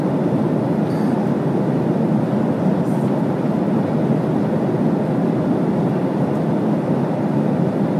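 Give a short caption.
Steady cabin noise of an airliner in flight, an even rush that does not change, with a few faint clicks.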